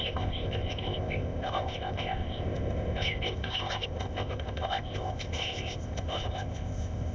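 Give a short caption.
Thin-sounding Italian radio talk playing in a lorry's cab, over the low steady drone of the truck's engine and tyres.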